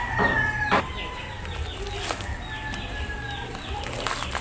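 A rooster crowing in long, drawn-out calls that slowly fall in pitch, one fading about one and a half seconds in and another about a second later. Under them comes the crinkling and rustling of plastic wrapping being handled.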